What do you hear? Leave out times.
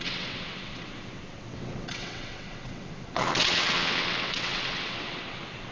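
Racquets ball struck hard with a racquet.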